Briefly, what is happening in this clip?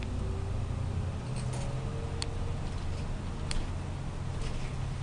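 A 1995 Hino Rainbow city bus under way, heard from inside the cabin: the diesel engine's steady low drone, with a few sharp rattles and clicks from the bus interior.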